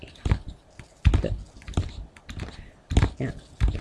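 Pen stylus tapping on a tablet computer's screen: a series of irregular sharp taps, about one or two a second, as dots are marked in and a word is handwritten.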